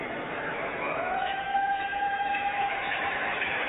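Arena crowd applauding and cheering, with one long steady high-pitched call or whistle rising in about a second in and held for about two seconds.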